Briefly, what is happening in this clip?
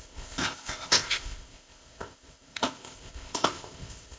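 Scissors snipping through sweatshirt fabric in a run of irregular cuts.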